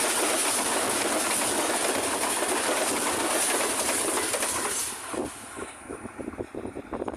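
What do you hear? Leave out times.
Express passenger train hauled by a GEU-20 (GE U20C) diesel-electric locomotive passing through at speed.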